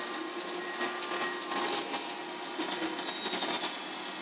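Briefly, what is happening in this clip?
Industrial paper-trimming machinery running loudly and steadily, with frequent sharp clicks and knocks over a constant hum.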